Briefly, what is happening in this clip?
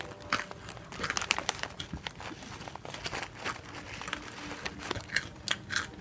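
Hot Cheetos being bitten and chewed close to the microphone: a run of irregular, crisp crunches.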